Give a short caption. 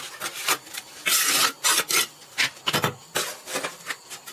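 Red clay bricks being set by hand in mortar, scraped and rubbed against mortar and concrete in irregular runs of scraping strokes with short pauses between them.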